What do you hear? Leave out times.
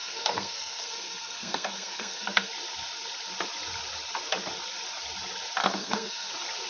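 Chicken frying in ghee in an aluminium pot, sizzling steadily, with a wooden spatula clicking and scraping against the pot as it is stirred.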